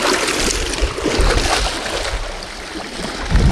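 Lake water splashing and sloshing close by, with many small splashes. Near the end, wind buffets the microphone with a low rumble.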